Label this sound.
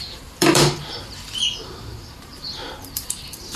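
knife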